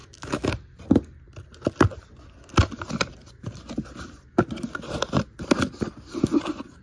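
A taped cardboard shipping case being opened by hand: irregular scrapes, cracks and rustles as the tape is slit and the flaps are pulled back, with a scatter of sharp snaps.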